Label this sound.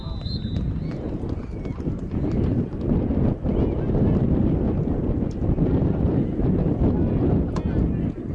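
wind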